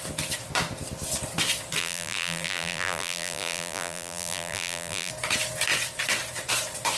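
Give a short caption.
A tarot deck being shuffled by hand.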